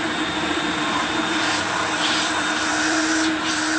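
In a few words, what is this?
vacuum cleaner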